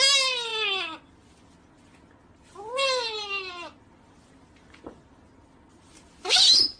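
Galah (rose-breasted cockatoo) giving two long, drawn-out screeching calls that rise and then fall in pitch, followed by a short, harsh screech near the end.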